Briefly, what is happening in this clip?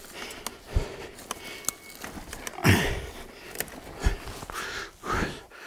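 Heavy breathing close to the microphone in irregular bursts, with rustling and thumps against it.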